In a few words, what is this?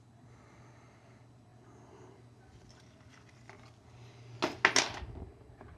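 plastic sleeve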